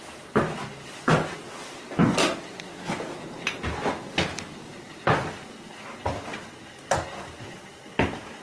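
Footsteps walking at about one step a second, each a sharp knock.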